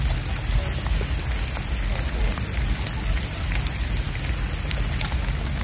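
Steady outdoor background hiss with scattered faint ticks and a low rumble underneath.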